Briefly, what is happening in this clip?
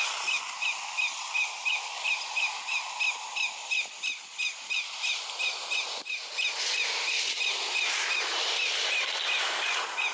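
Greater yellowlegs giving its alarm call.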